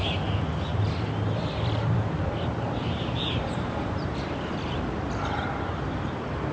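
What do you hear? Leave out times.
Many birds chirping in short high calls, scattered throughout, over a steady low rumble of city traffic.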